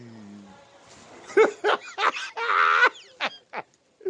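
A man's wordless vocal sounds: a low falling groan at the start, then a string of short loud cries, the longest and loudest about three seconds in.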